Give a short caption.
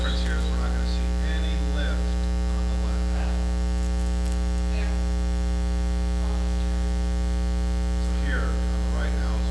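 Loud, steady electrical mains hum with a stack of even overtones.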